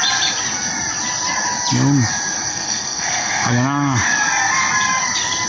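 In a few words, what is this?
outdoor ambience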